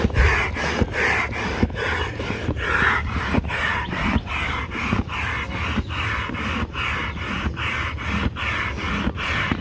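Large hand air pump being worked steadily, a rush of air with each stroke at about two a second, inflating the middle chamber of an inflatable kayak.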